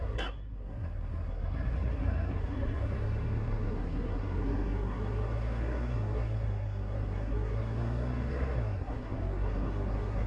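BMW R1200GS boxer-twin engine running as the motorcycle rides along, its note climbing steadily from about four seconds in as the bike accelerates, then falling back about nine seconds in, over road and wind noise.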